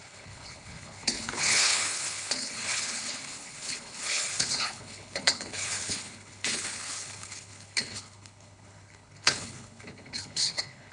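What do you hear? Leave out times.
Slotted metal spatula scraping and clinking against a stainless steel wok while stirring a sizzling saucy stir-fry.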